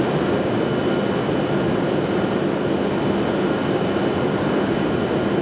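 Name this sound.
train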